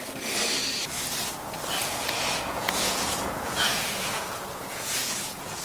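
A man lifting on a cable machine, breathing hard in a run of short, hissing breaths about one a second.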